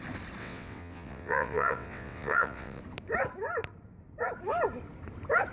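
A dog barking repeatedly, about nine short barks, mostly in quick pairs.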